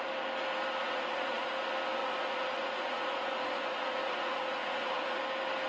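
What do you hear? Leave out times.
Reiden milling machine cutting a metal block with an end mill under flood coolant.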